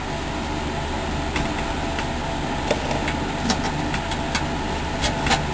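Steady low background hum with about seven faint, scattered light clicks and taps of handling.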